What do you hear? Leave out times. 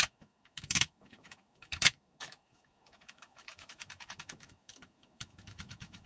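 Hard plastic clicks and knocks as a DeWalt 18V battery pack's case is fitted back together by hand.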